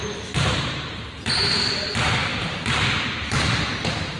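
Basketball being dribbled on a hardwood gym floor, about one bounce a second, each bounce echoing in the large hall, with a few short sneaker squeaks.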